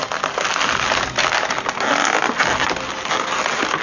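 Thin clear plastic blister tray of an action-figure package crinkling and crackling as hands flex it and work the figure out. It is a dense, continuous run of small crackles and clicks.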